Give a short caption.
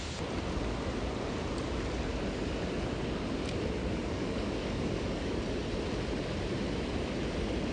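Water pouring over a stream weir: a loud, steady rush.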